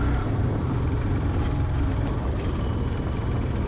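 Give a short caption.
Yamaha motorcycle's engine running steadily under way, with a constant low rumble.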